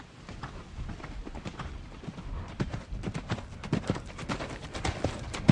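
Hoofbeats of several horses galloping, a quick irregular patter of thuds that grows louder and denser about halfway through.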